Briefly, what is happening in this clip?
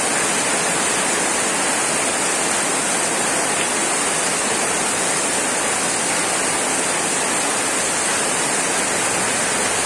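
Heavy tropical rain pouring down on a paved street, a loud, steady hiss of rain.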